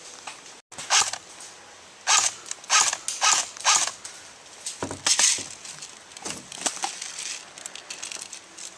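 Airsoft guns firing single shots: about six sharp cracks, the middle ones roughly half a second apart, then a few fainter ones.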